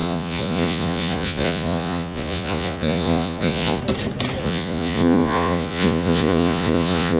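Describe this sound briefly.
Wire whisk beating thick cake batter in a mixing bowl, with rapid clinking and scraping of the whisk against the bowl's sides.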